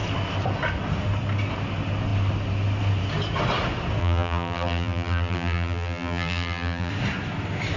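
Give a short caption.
Kobelco demolition excavator's diesel engine running steadily. Through it come repeated crashes and clatter as the machine tears down sheet-metal roofing and debris.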